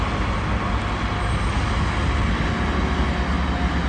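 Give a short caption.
Heavy airfield snow-removal trucks running steadily, a dense low engine rumble with a few steady tones over it.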